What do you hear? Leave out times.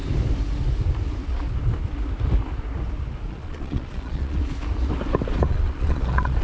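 Wind buffeting the microphone of a camera riding along on a bicycle: a steady low rumble and rush.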